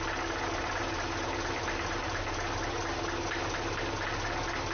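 Mercedes-Benz M102 1998cc eight-valve four-cylinder engine, running on a home-built fuel injection system with an injector and coil-on-plug for each cylinder, idling steadily while still cold just after a cold start.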